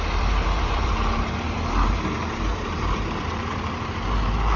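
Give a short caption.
International 4200 bucket truck's diesel engine running as the truck drives across the lot, with the engine note shifting several times.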